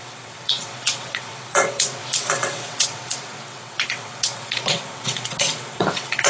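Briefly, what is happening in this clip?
Metal spatula clinking and scraping against a stainless steel pan in irregular sharp knocks, some with a short metallic ring, as a tempering of chana dal, urad dal and mustard seeds is stirred.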